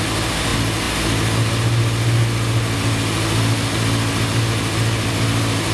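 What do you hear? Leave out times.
Honda CB 750's air-cooled inline four-cylinder engine running steadily, a loud even hum with no breaks.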